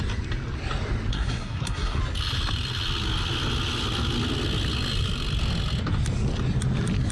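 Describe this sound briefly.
Single-speed cyclocross bike ridden hard over rough ground, its parts rattling and clicking, under a steady rumble of wind on a GoPro microphone.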